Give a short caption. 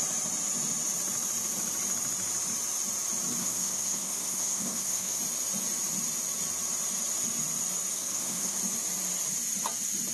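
Richpeace automatic sewing machine stitching a shoe-upper pattern, running at a steady high-pitched whir.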